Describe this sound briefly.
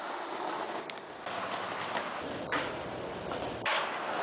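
Skateboard wheels rolling on concrete, broken by about ten sharp clacks as the board's tail pops and the board slaps down on the ground.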